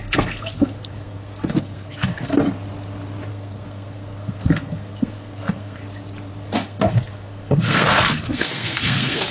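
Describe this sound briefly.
Kitchen tap running into a stainless steel sink, turned on and off several times, while raw chicken pieces are rinsed and rubbed by hand in a plastic basin.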